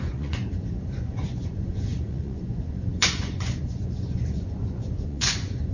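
A large altar-bread wafer being broken by hand over the paten: a few short, crisp snaps. The sharpest come right at the start, about three seconds in and about five and a half seconds in, with fainter cracks between, over a low steady room hum.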